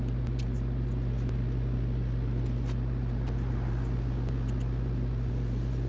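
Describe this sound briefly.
Steady low hum that does not change, with a few faint light clicks scattered through it.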